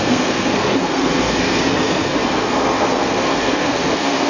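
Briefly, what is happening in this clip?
Siemens ER20 diesel locomotive running through at speed.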